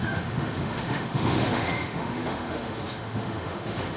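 Inside a passenger train coach running at speed: a steady rumble of wheels on the track, with a few sharp clicks from the rails.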